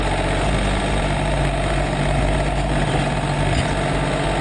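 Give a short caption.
John Deere 770 compact tractor's three-cylinder diesel engine running steadily as it plows snow with its front loader bucket.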